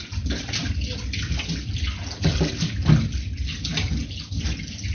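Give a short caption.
Tap water running and splashing into a stainless steel kitchen sink while the basin is scrubbed with soapy water and hands are washed and rinsed.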